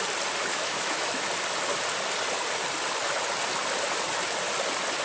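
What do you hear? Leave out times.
Valley stream running steadily: an even, unbroken rush of flowing water.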